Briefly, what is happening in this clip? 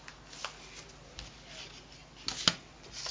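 Hands handling trading-card packets and a card play pitch: rustling and crinkling of card and packet wrappers.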